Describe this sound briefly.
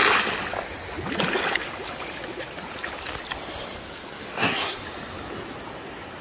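Seawater splashing and lapping around a swimmer in snorkel and fins.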